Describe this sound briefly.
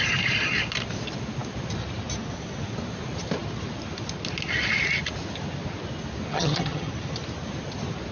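Handling noise from a fishing rod and spinning reel in a wooden boat.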